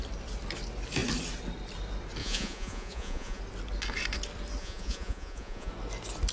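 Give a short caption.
Close-miked eating by hand: chewing, and fingers squishing and mixing soft khichuri on steel plates.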